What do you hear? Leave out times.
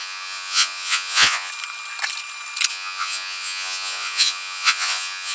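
Fast-forwarded, pitched-up sound of a closet being cleared out by hand: a rapid patter of rustles, clicks and knocks as objects are moved, over faint steady high tones.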